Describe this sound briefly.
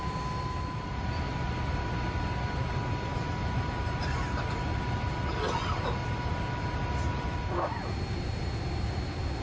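Steady cabin noise inside a Boeing 787-8 airliner on descent: a low rumble of airflow and engines.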